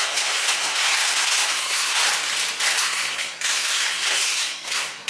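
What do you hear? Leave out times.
Baking paper crackling and rustling under hands as pizza dough is pressed out and spread across it, a loud, continuous crinkle with brief pauses.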